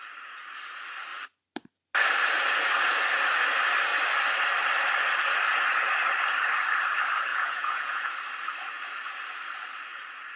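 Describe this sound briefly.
Steady static-like hissing noise, with no clear tone or rhythm.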